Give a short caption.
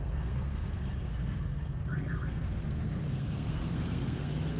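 Italika DT 125 motorcycle's engine running under way.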